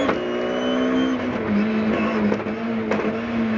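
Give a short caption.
BMW rally car's engine heard from inside the cabin, driven hard: its pitch keeps climbing under acceleration and dropping back at gear changes and lifts, with several abrupt jumps in the sound.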